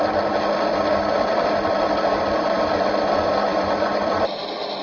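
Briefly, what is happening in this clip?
Steady radio static: a constant hiss with faint fixed whining tones from a radio receiver, held open for spirit-box style listening.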